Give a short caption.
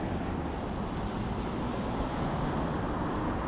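Steady road and wind noise from riding a Dualtron Thunder 3 electric scooter on wet pavement, with car traffic running alongside.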